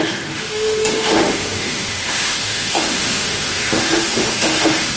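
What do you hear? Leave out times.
A flat metal spatula stirring and scraping spiced potato cubes in a kadai, clicking and scraping against the metal pan many times over a steady sizzle of the potatoes frying in oil.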